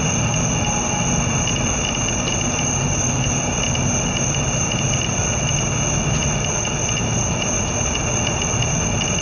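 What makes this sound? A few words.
cricket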